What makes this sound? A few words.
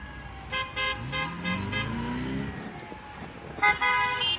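car horn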